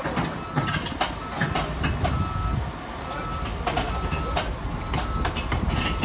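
Tracked Jacbo Woltman drilling rig's engine running as it crawls onto a steel trailer deck, with its travel alarm beeping about once every 0.8 seconds and sharp metallic knocks and clanks from the steel tracks on the steel plates.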